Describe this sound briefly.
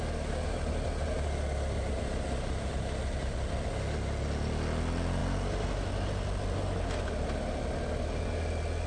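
BMW R1200GS Adventure's boxer twin engine running under way, a steady low drone whose pitch rises and falls a few times as the speed changes.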